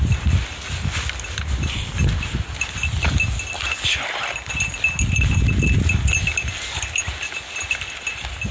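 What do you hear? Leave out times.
Walking through tall dry grass: rustling stalks and footfalls.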